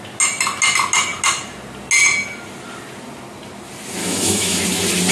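A cat lapping milk from a shallow steel plate: a quick run of small wet taps and clicks against the metal, then one sharper metallic clink about two seconds in. A steady rushing noise rises for the last couple of seconds.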